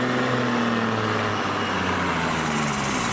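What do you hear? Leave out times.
Diesel engine of a semi truck pulling a weight sled under heavy load, running loud at steady high revs.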